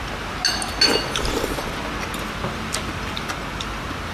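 Metal spoons and forks clinking against ceramic soup bowls during a meal, with one sharp ringing clink just over half a second in and a few lighter taps after.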